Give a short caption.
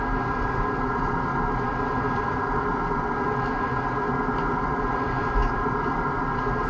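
A steady machine hum made up of several fixed tones, unchanging throughout, with a few faint knocks now and then.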